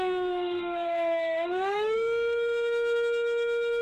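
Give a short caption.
1938 Fedelco civil-defense siren wailing.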